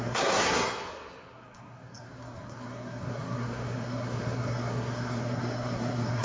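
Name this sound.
handgun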